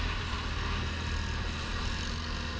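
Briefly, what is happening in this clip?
ATV engine running steadily under way on a loose gravel track, with tyre and gravel noise and patches of louder hiss from time to time.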